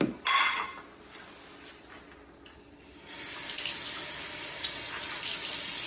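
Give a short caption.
Kitchen tap running into a sink in two spells.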